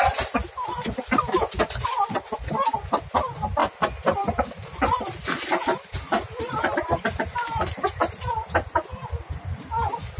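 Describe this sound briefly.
Roosters crowing.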